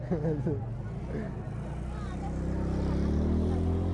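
A motor vehicle approaching along the street, its engine note rising in pitch and growing louder through the second half.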